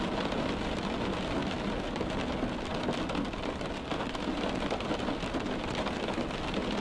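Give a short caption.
Steady rain on a windowpane, many small raindrops tapping against the glass.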